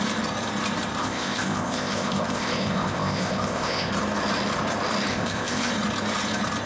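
Commercial planetary mixer running steadily with an empty bowl: an even motor-and-gearbox hum with a steady low tone and no change in speed.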